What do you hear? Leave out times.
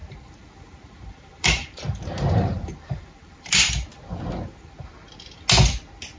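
Hand pruners snipping through the hard wood of Brazilian rain tree branch stubs.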